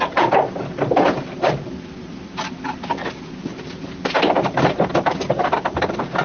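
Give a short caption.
Plastic end caps being fitted onto the ends of a Volvo 850/V70 load cover roll.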